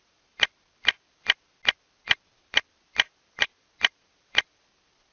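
A quick series of quiet, sharp, identical clicks, about two a second, ten in a row and then one more near the end, as the media player's on-screen menu is stepped through.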